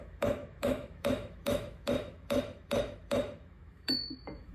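Ball-peen hammer striking a hot O1 tool-steel rod on an anvil, forging a flat screwdriver tip: about ten sharp metallic blows at a little over two a second. Near the end comes one more clank with a brief high ring.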